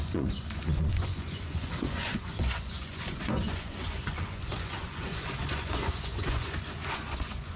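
Irregular bumps, knocks and rustles as a stiff foam-underlayment sunshade is handled and pushed up against a van's windshield and dashboard, with the sharpest knock about three and a half seconds in.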